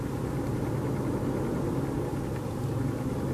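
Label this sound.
hum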